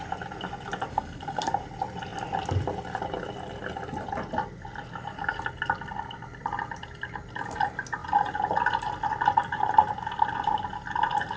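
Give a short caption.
Bathroom sink faucet running, its stream splashing into the basin with many sharp splashes.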